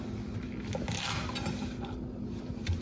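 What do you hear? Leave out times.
Kitchen knife slicing through a bundle of Chinese long beans on a wooden cutting board.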